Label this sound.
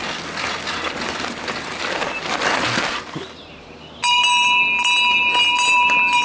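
hand bell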